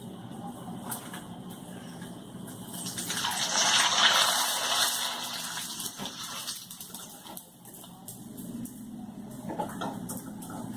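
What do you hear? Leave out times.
Rice papad deep-frying in hot oil.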